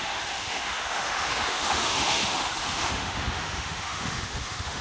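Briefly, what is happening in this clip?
Wind buffeting the microphone over choppy sea water.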